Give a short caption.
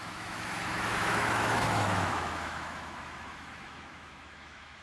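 Supercharged 1957 Ford Thunderbird with its F-code 312 cubic-inch V8 driving past.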